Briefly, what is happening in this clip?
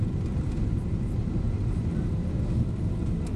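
Steady low cabin rumble of a Boeing 777-300ER's GE90 engines and airflow on final approach with flaps extended, heard from a window seat beside the wing.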